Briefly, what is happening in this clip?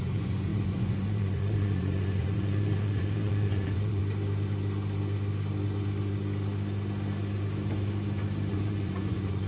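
Electrolux EWC1050 washing machine draining after the first rinse, its drain pump humming steadily.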